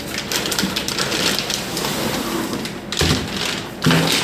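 Clear plastic wrapping crinkling and rustling as a boxed motorcycle top case is handled and lifted out of its carton, with two louder rustling bursts about three and four seconds in.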